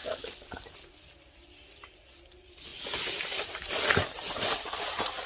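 Rustling of a fabric windshield sunshade being handled and unfolded, with a few soft clicks; it goes almost quiet for a couple of seconds, then the rustling picks up again about three seconds in.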